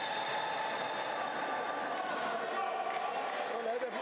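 Futsal ball bouncing and being kicked on a wooden indoor court, heard in a large hall over a steady hiss and hum.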